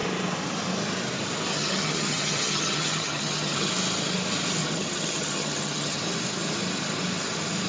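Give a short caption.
Air-ambulance helicopter running on the ground with its rotor turning: steady turbine whine and rotor noise.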